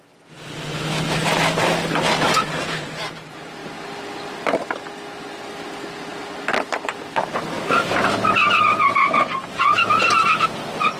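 Lexus GX470's 4.7-litre V8 revving while its tyres scrub and spin on slickrock as it struggles up a ledge without lockers. In the middle come a few sharp clacks of rocks being set down. Near the end the tyres squeal against the rock in short, broken squeals.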